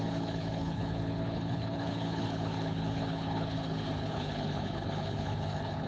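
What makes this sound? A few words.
tractor engine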